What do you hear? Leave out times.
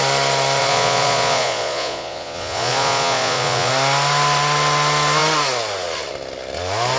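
Ryobi chainsaw cutting fallen wood.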